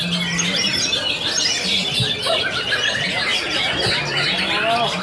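White-rumped shama (murai batu) singing in its cage amid a dense chorus of many other songbirds: rapid, overlapping chirps, trills and whistles.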